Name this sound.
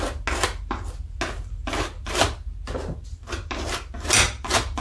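paper scratching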